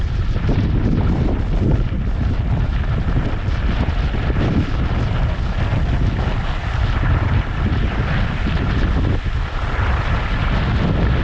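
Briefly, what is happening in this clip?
Wind buffeting the microphone of a skier's camera, over the continuous scraping hiss of skis running on hard-packed groomed snow; steady throughout with small surges.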